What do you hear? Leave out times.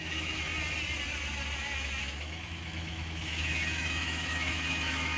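Foley Belsaw circular sawmill blade ripping through a large pine log, a high ringing whine in the cut over the steady drone of the engine driving the mill.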